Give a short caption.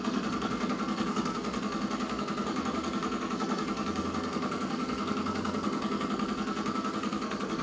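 Ricoma MT-2002-8S multi-needle embroidery machine: a few light clicks.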